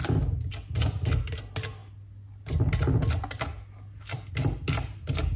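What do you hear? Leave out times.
A mixing utensil clattering rapidly against a bowl in several bursts of fast clicks as creamed butter, brown sugar and egg are beaten together.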